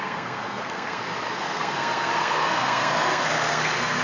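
Street traffic noise, with a road vehicle passing and growing louder from about two seconds in, then easing slightly near the end.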